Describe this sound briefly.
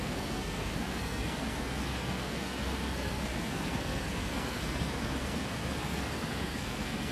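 A steady, even hiss with nothing else standing out.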